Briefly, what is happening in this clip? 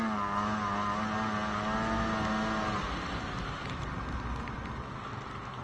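2002 Arctic Cat ZR 800 snowmobile's two-stroke engine running under way, the revs rising and falling with the throttle.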